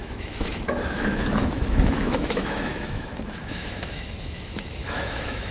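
2023 Trek Roscoe 9 hardtail mountain bike riding down a dirt singletrack: tyres rolling over the dirt with a steady low rumble, and the bike knocking and rattling over bumps several times.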